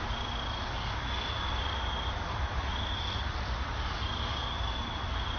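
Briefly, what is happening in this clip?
Insect chirping.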